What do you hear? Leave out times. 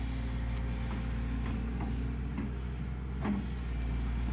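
Kobelco compact excavator's diesel engine running steadily while the boom and bucket work in brush.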